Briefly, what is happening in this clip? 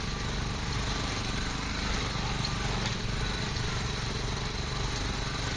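Quad bike (ATV) engine running steadily under way, heard from the rider's own machine.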